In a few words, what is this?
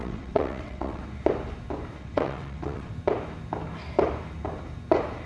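footsteps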